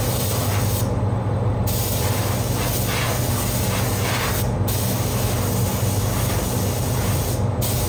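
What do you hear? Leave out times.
Compressed-air paint spray gun hissing in long bursts.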